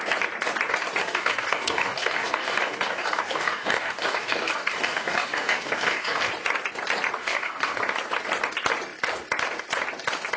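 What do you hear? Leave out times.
Audience applauding steadily, many hands clapping throughout.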